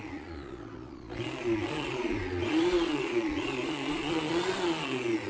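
Bissell PowerForce upright vacuum cleaner running, its motor whine wavering up and down in pitch; the whoosh grows louder about a second in.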